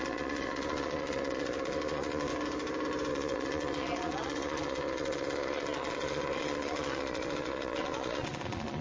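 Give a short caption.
Small combustion engine of a radio-controlled model boat running steadily at high speed, a fast even buzz with a constant pitch.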